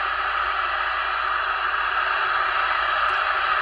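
Steady static hiss from a CB radio's speaker, the empty channel heard with no station answering the call; it cuts off suddenly near the end.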